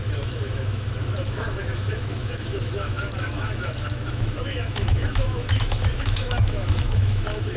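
Typing on a computer keyboard: scattered key clicks that come quicker and louder from about four and a half seconds in. Underneath are a low steady hum and faint voices.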